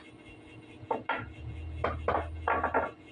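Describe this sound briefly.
Hammer striking a wooden table frame: a quick run of about a dozen sharp taps.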